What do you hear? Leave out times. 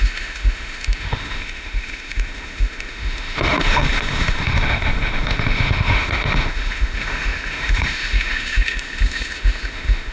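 Shallow stream water rushing and gurgling, with splashing and sloshing as a dip net is swept through it and lifted out. A few sharp knocks stand out.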